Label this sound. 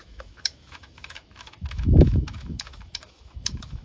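drain pipe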